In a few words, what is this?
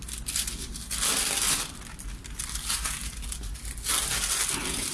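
foil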